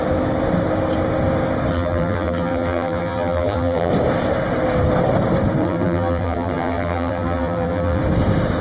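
Sennebogen 870 M material handler working, its engine and hydraulics running with a steady whine. About halfway through, two louder rough thuds come as a grapple-load of logs drops onto a timber truck's load.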